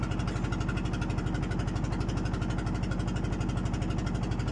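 Boat engine running steadily with a fast, even firing beat.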